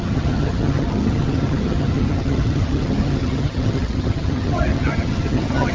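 Wind buffeting the phone's microphone: a low rumble that rises and falls in gusts. A faint distant voice comes in near the end.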